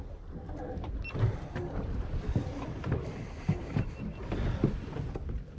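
Wind buffeting the microphone and water lapping at a boat's hull, with scattered knocks and bumps as a fish is carried across the deck and laid on a measuring board.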